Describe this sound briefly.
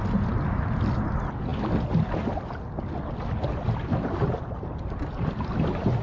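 Water rushing and sloshing along a sprint canoe's hull, with irregular splashes from the paddle strokes and wind buffeting the microphone.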